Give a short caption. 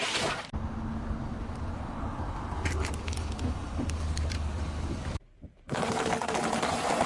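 Objects cracking and crunching under a car tyre in several separate loud bursts, with quieter stretches of low rumble between them.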